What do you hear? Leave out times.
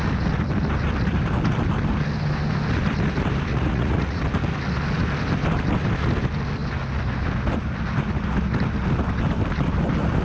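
Motorcycle running steadily at road speed, with heavy wind rush over the microphone.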